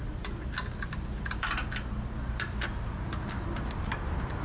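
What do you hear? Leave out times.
Scattered metallic clicks and clinks of a hand wrench being worked on a lower engine mount bolt, over a low steady hum.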